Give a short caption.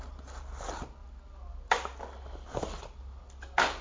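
Plastic packaging crinkling and rustling while a VGA cable is unpacked by hand, with a few sharp clicks and knocks as the cable and its connector are handled and set down on a silicone work mat.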